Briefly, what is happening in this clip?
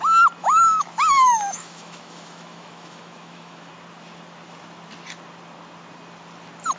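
Lurcher puppy yipping and whining in play.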